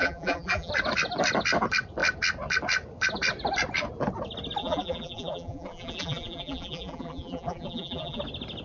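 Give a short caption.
Domestic ducks, Runner ducks among them, quacking and dabbling their bills in a tub of water, a quick run of short clicky calls and splashes.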